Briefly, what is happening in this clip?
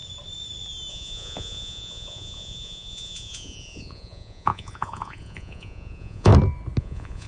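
Stovetop kettle whistling with a steady high tone.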